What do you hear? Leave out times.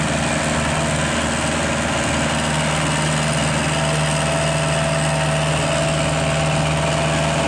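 Kubota tractor's diesel engine running under load as it tills a flooded rice paddy.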